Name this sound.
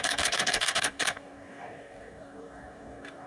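camera shutter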